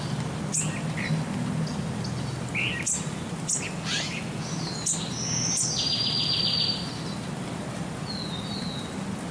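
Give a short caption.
Birds singing.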